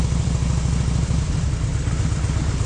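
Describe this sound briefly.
A vehicle engine running steadily under way.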